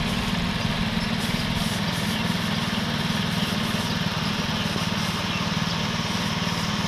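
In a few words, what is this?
diesel engine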